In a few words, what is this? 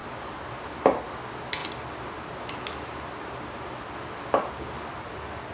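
hand tools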